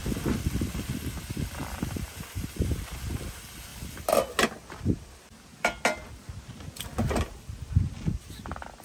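Wooden spoon stirring diced tomatoes in a stainless steel pan, with soft scraping and knocking. From about four seconds in, a glass pot lid clinks against the pan rim several times as it is set on.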